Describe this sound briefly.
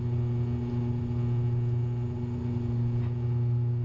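Cabin noise of an ATR 42-600's Pratt & Whitney PW127 turboprops at takeoff power, heard inside the cabin beside the engine: a loud, steady propeller drone with a deep hum and higher steady tones above it through the takeoff and climb.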